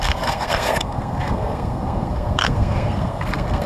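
Scattered sharp clicks and knocks from the fishing rod and reel being handled in an aluminium boat while a large fish is played. A quick cluster of clicks comes in the first second and one louder knock about two and a half seconds in, over a low rumbling noise.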